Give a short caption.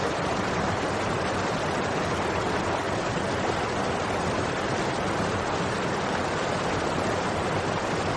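Fountain water pouring in a steady column from the spout of a giant hanging-teapot sculpture and splashing into the basin below: an even, continuous rush.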